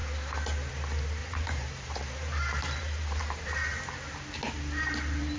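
Belgian Shepherd (Groenendael) gnawing a raw meaty bone, its teeth giving sharp, irregular cracks and crunches every second or so, the loudest just after the start and about three-quarters of the way through.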